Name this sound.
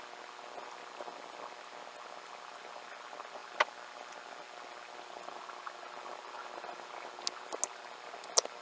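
nail polish bottle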